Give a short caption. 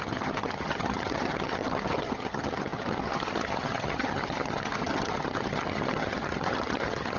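Steady rain falling.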